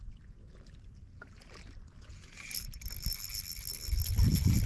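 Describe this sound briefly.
Spinning reel cranked to retrieve line.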